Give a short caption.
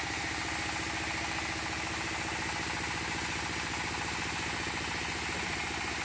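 Single-cylinder diesel engine on a trailer-mounted band sawmill running steadily with a fast, even knocking beat, driving the saw on a test run.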